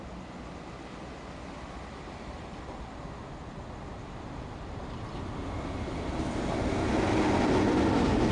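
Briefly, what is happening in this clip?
A DF11 diesel-electric locomotive approaching and passing at speed without stopping.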